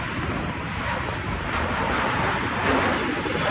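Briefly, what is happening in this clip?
Jet airliner taking off.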